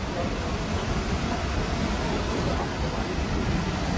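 Steady, loud hiss of steam escaping from a steam locomotive standing with its train, over a low rumble.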